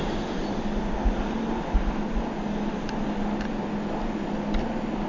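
Vulcan Foundry 0-4-0 diesel shunter running steadily while it slowly pushes a 1959 Northern Line driving trailer, with wheels rumbling low on the rails. A couple of faint clicks come over it in the second half.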